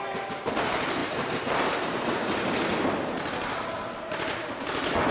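Paintball markers firing rapid strings of shots in a steady, overlapping stream, echoing in a large indoor arena.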